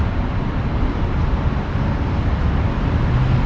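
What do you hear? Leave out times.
Downtown street traffic noise: a steady rumble of passing cars.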